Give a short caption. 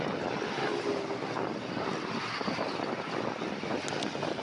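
Wind rushing over the microphone of a camera on a moving bicycle, a steady dense rush with no pauses.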